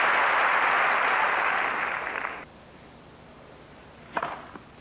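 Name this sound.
applause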